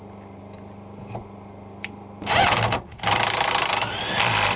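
Cordless impact driver spinning and hammering a nut back onto a rusty fuel-tank strap stud in a few short bursts, starting about halfway through, with a brief rising whine near the end.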